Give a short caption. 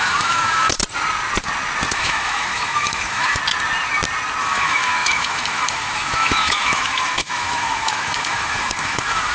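Vinyl-wrap installation work on a truck door: scattered sharp clicks and taps from tools and handling, with faint squeaky sliding sounds of a squeegee working the film. The sound is thin, with no low end.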